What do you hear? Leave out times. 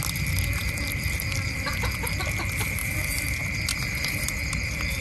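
Otters feeding.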